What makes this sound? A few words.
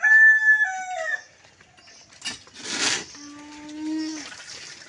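rooster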